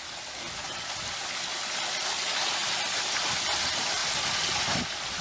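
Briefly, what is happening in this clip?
Hot oil bubbling and sizzling hard around a whole turkey lowered into a stockpot fryer.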